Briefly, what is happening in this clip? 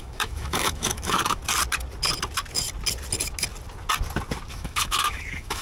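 A steel jointing tool scrapes along fresh mortar joints between face bricks in short, irregular strokes, pressing mortar into the gaps and smoothing the joints.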